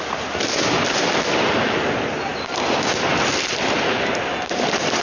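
Firecrackers going off again and again at irregular intervals, sharp bangs over the dense noise of a large stadium crowd.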